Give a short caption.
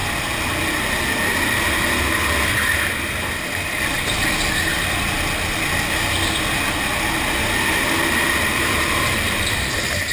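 Go-kart's motor running at speed through a lap, heard from on board, easing off in the tight corners and picking up again on the straights.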